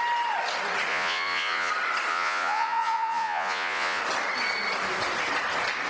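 Theatre audience applauding, with two long, high held calls from the crowd rising over the clapping.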